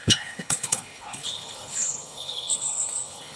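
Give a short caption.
Small songbirds chirping and trilling.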